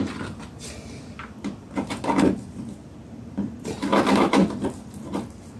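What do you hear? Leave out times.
Knife tapping and scraping on a tray while slicing raw streaky bacon.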